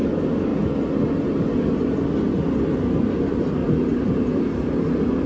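A small motor humming steadily, a constant low tone under an even noise, with no change in speed.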